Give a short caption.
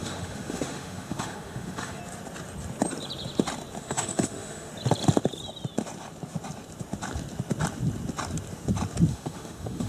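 Hoofbeats of a horse cantering on a sand arena: a run of dull, irregular thuds.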